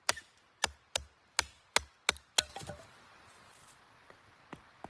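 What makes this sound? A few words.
chopping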